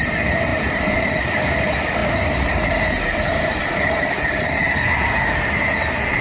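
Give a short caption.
High-speed electric trains passing at speed: a steady rushing noise of wheels on rails, with a steady high-pitched whine over it.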